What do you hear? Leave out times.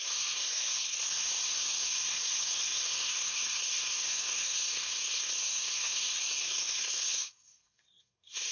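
Cordless drill spinning a tool inside an engine cylinder bore to smooth a damaged spot on the cylinder wall.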